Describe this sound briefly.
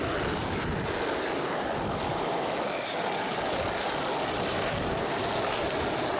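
Skateboard wheels rolling steadily over asphalt, with wind rushing over the camera microphone.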